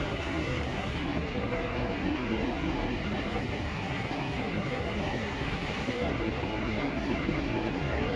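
Steady, loud drone of a fire truck's diesel engine running its water pump, mixed with the rushing spray of a fire hose jet.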